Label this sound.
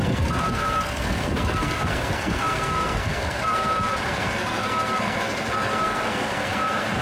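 haul truck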